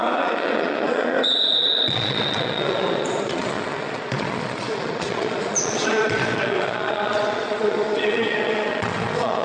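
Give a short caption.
Futsal game in an echoing sports hall: players shouting and calling to each other, with the ball being kicked and bouncing on the court floor.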